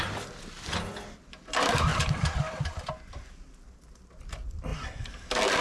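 Two pulls on a portable generator's recoil starter, the first about two seconds in and the second near the end. Each is a short whir of the cord over fast low pulsing as the engine turns over without catching. The engine is cold and had no service this year.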